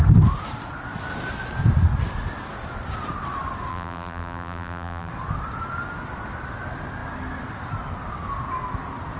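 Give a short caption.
Emergency vehicle siren in a slow wail.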